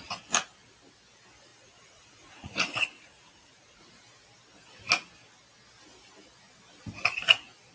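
Light clicks and taps in four short clusters a couple of seconds apart, from a small hand tool being worked on a painted canvas.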